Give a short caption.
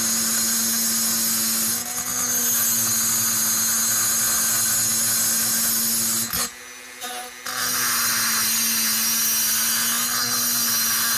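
Pencil grinder spinning a burr at high speed inside the port of a chainsaw cylinder: a steady whine with a scraping, grinding hiss as the port wall is ground to shape.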